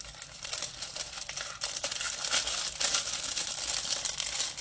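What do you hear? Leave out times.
Clear plastic bag wrapped around plastic model-kit sprues crinkling as it is handled.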